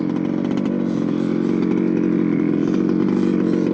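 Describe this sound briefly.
Small two-stroke gas engine of a 1/5-scale Baja RC truck running loud and steady at high revs.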